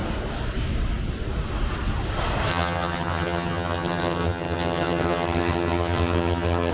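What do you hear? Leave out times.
Twin-engine jet airliner on landing approach, passing low overhead.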